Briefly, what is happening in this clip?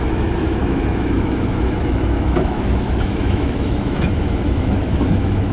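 Kobelco hydraulic excavator's diesel engine running steadily under load as it digs soil and loads a dump truck. A few sharp knocks ring out over it.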